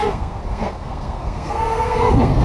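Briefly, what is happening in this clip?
WarpQuad 230 quadcopter's electric motors and propellers whining, the pitch rising and falling as the throttle changes.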